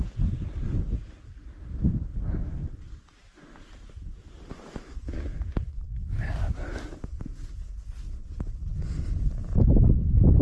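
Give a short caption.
Wind buffeting the microphone in uneven gusts.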